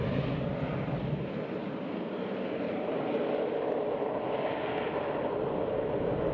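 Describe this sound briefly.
Dassault Mirage 2000 fighter jets flying a display, their jet engines loud and rumbling overhead.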